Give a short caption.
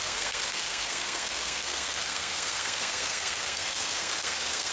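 Steady, faint hiss of recording background noise, with a few faint clicks scattered through it.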